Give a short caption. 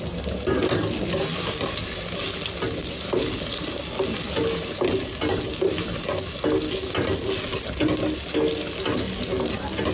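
Native ginger and red onion sizzling in a little oil in a stainless steel pot.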